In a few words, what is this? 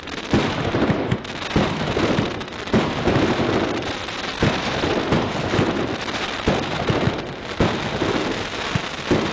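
fireworks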